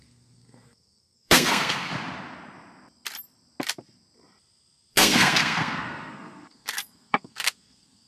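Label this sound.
rifle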